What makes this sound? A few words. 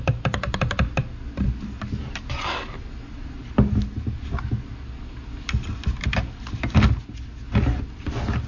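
liquid pouring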